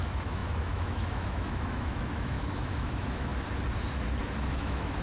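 A cat crunching dry kibble from a plastic tub: faint, irregular small crunches over a steady low background rumble.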